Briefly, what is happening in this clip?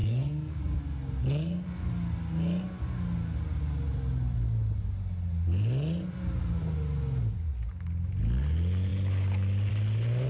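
Exhaust of a Mercedes-Benz CLK 320's V6, its catalytic converters cut out and a tuned aftermarket muffler with dual tips fitted.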